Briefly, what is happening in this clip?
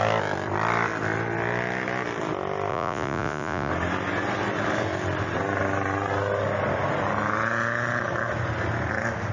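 Engines of several quad bikes and a dune buggy driving past one after another.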